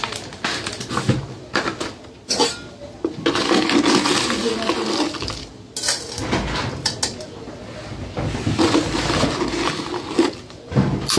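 Steel spoon scraping and clinking against stainless-steel bowls as powder is scooped and tipped from one bowl to another, with a loud sharp clink just before the end.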